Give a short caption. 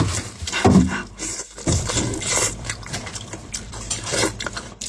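Close-miked eating sounds: wet chewing, lip smacking and slurping, with the squelch of plastic-gloved hands tearing saucy meat apart. The sounds come in uneven bursts.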